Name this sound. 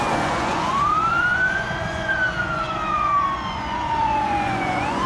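siren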